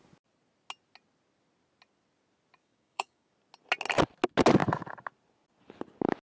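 Domestic sewing machine and fabric handling: scattered sharp clicks, then a dense clatter of the machine running about four seconds in, and a shorter burst just before the end.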